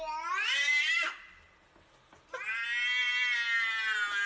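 Domestic cat yowling: a drawn-out call that rises in pitch and breaks off just over a second in, then after a short pause a second, longer and steadier yowl.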